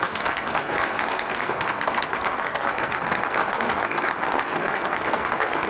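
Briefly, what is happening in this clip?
Audience applauding: many people clapping, starting suddenly and going on steadily.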